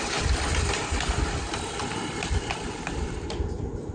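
HO-scale Athearn Ready-To-Roll P42 model locomotive running on track under its newly installed DCC decoder: a light motor-and-gear whir, a bit noisy, with scattered clicks from the wheels on the rails. The higher part of the whir drops away about three and a half seconds in.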